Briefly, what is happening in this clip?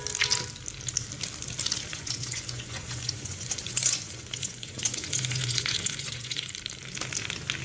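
Hot oil sizzling and crackling around egg-dipped bread slices shallow-frying in a pan, with many small pops and spits, while metal tongs turn the slices over.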